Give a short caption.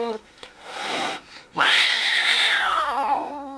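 Domestic cat giving long, drawn-out meows.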